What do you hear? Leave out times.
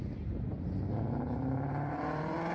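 Cars pulling away one after another with engines under throttle. One car accelerates hard.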